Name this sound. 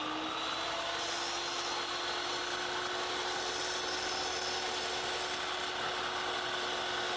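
table saw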